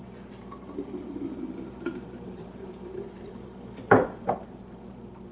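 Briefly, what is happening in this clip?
Thick smoothie pouring from a Vitamix blender container into a glass mason jar, a faint low slosh.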